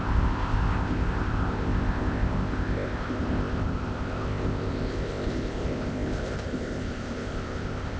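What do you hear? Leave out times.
Road traffic on a busy city street: a steady rumble of passing cars and buses.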